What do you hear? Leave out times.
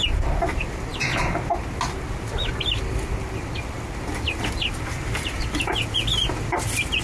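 Domestic chickens clucking softly while chicks peep in short, high notes throughout, with scattered light pecking taps.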